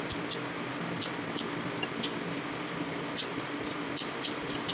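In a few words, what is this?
vegetable cutting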